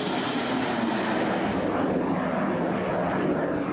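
Cessna A-37 Dragonfly's twin General Electric J85 turbojets in a fly-past: loud, steady jet noise with a shrill whine that slides slightly down in pitch. The high whine cuts off suddenly about two seconds in, leaving the broad jet noise.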